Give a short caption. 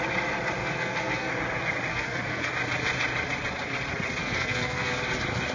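Eurocopter EC135 twin-turbine helicopter lifting off and climbing away: steady rotor beat with a turbine and shrouded tail-rotor whine, gradually fading as it moves off.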